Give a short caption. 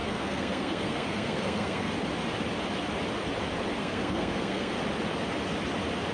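Water rushing steadily through a metal road culvert pipe as the pond behind a partly removed beaver dam drains down.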